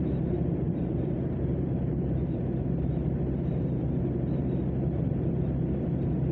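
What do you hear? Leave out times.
Steady low rumble of tyre and road noise with engine drone from a car cruising at motorway speed.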